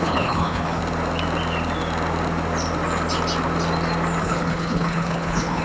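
Outdoor ambience of a steady low hum under a noisy hiss, with scattered short, high chirps of small birds, several of them from about two and a half seconds in.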